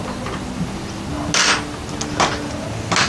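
Hands handling small metal parts and a stepper motor on a wooden workbench. There is one sharp click about a second in, then a quick run of clicks and taps near the end as the motor is set down on the bench.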